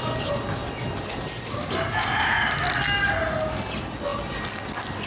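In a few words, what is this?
animal call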